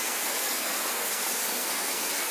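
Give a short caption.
Fast, churning floodwater rushing down a narrow street between houses: a loud, steady roar of turbulent water that does not let up.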